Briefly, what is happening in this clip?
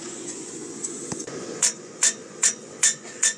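Hand hammer striking hot steel on an anvil while a knife blade is forged, each blow ringing briefly.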